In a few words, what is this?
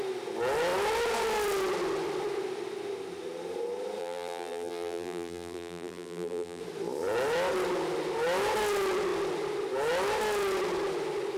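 car exhaust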